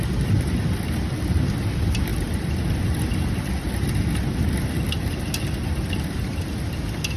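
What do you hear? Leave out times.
Steady heavy rain.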